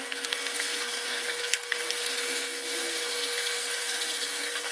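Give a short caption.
Sugar and chopped orange pieces sizzling and bubbling steadily in hot oil in a non-stick frying pan, stirred with a wooden spatula that knocks against the pan a few times. The sugar is melting into a bubbling syrup.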